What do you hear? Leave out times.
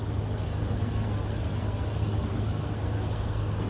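Steady low engine drone and road noise heard from inside the cab of a heavy vehicle cruising at an even speed.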